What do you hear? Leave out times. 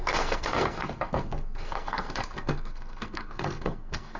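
A cardboard Funko Pop window box being opened and the vinyl figure pulled out of its packaging.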